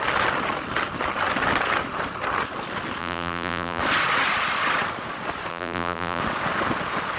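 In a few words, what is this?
wind noise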